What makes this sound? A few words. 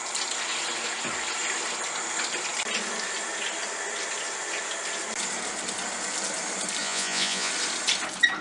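water tap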